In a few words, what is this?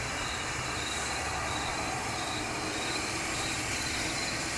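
owl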